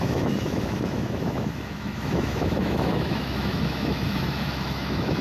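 Sweeper-loader working the kerb: its engine hums steadily under a dense noise of brushes and conveyor sweeping up dry grit and carrying it into a dump truck. The grit is swept dry, without wetting. Wind buffets the microphone.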